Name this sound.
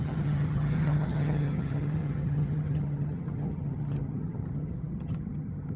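car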